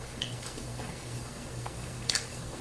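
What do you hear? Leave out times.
Small clicks and rustles of fingers handling crisp breaded fried pork chops on a metal tray.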